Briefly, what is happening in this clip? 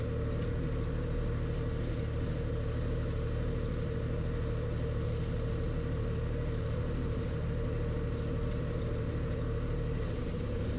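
John Deere tractor's diesel engine running steadily under way, heard from inside the cab as a loud, even drone.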